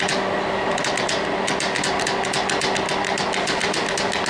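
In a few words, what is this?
laptop keyboard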